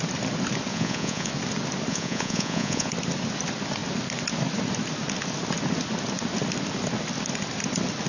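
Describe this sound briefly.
Wood campfire crackling: irregular sharp pops and snaps from the burning logs over a faint, steady low rush.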